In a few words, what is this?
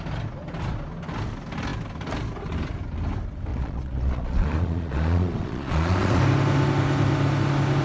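diesel engine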